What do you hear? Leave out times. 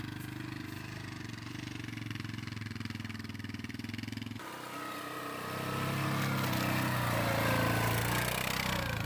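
ATV engine running as the four-wheeler churns along a muddy trail, its note rising and falling with the throttle.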